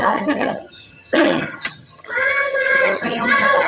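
Voices at a swimming pool, then a short sharp sound, then a young child's long high-pitched, wavering cry from about halfway through, bleat-like in its quaver.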